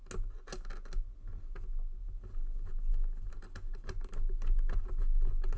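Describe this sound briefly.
Screwdriver turning a face-mask clip screw into the T-nut of a plastic football helmet shell: a run of small clicks and scrapes.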